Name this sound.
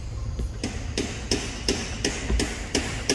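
knocking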